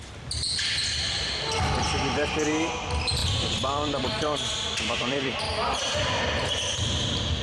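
Sounds of a basketball game on an indoor court: the ball bouncing and players moving on the floor, with voices calling out from about one and a half seconds in.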